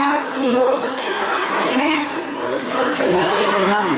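A woman speaking into a microphone over a PA system, with chatter from other people in a large hall.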